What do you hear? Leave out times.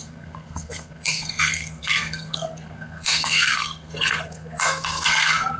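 Steel spoon scraping and clinking against a small steel bowl as soft khoya is scooped out onto a steel plate, in a string of short separate scrapes.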